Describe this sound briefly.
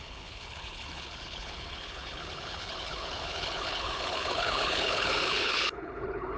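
Radio-controlled Axial SCX10 crawler on Kyosho Blizzard snow tracks, driven by three electric motors, pushing through deep snow and growing steadily louder as it approaches.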